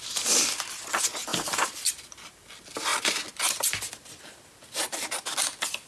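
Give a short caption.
Scissors snipping through a strip of patterned decorative paper, in short runs of cuts with pauses between them.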